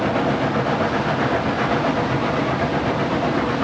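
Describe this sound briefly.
Steady running noise of a moving train, a continuous rumble with hiss.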